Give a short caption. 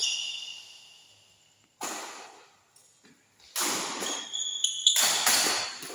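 Badminton doubles rally.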